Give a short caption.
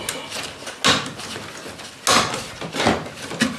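Rubbing and scraping of hands working cable and a plastic electrical box against the wooden ceiling joists, with scattered clicks.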